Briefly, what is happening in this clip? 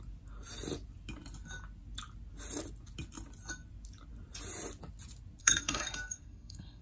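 Close-up chewing of kiwi fruit, mixed with a metal spoon clinking against a glass bowl several times.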